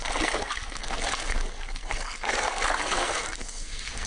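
Shallow stream water splashing and sloshing while a hooked brown trout is brought in through the shallows.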